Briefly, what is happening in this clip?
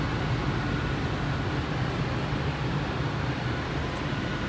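Automatic car wash air-dryer blowers running, a loud steady rush of air heard from inside the car during the drying stage.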